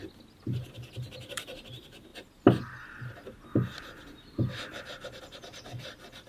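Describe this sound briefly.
A scouring pad scrubbing the oiled steel blade of a pair of garden shears in short, irregular rubbing strokes.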